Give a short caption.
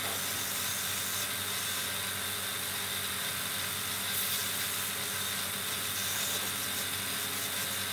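Compressed-air paint spray gun hissing steadily as it sprays paint, over a steady motor hum.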